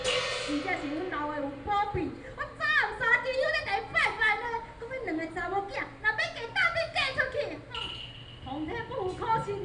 Beitou, Taipei - Taiwanese Opera
Taiwanese Opera, Zoom H4n + Soundman OKM II